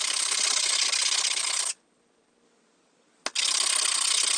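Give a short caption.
Coarse 60-grit sandpaper rasping against a purpleheart wood fidget spinner, hand-sanded in irregular back-and-forth strokes with short pauses between them, rounding off its sharp edges.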